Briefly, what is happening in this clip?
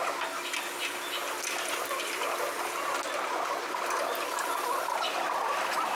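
Feral pigeons pecking seed off a concrete ledge: rapid, irregular ticking of beaks on the stone with a busy shuffle of feet and feathers, sped up to double time.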